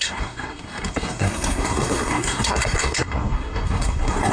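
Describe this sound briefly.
Downhill mountain bikes passing one after another over rocks and loose dirt: each pass swells up as tyres crunch and skid and the bike rattles, with the fast ticking buzz of freewheel hubs as riders coast.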